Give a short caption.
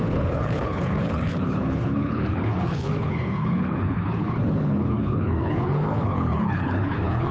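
V8-swapped Nissan S13 drift car's engine revving hard, its pitch rising and falling over and over as the driver works the throttle through a drift, with the tyres screeching as they slide.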